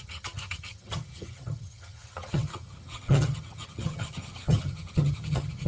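Graphite pencil sketching on paper: quick, faint scratching strokes, with a couple of soft low thumps about three and a half and four and a half seconds in.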